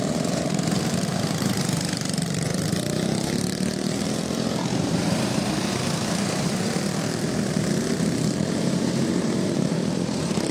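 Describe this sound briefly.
A pack of Briggs Raptor small-engine go-karts racing on a dirt oval, several engines running together in a steady din. Engine pitch rises and falls as karts brake and accelerate through the turns.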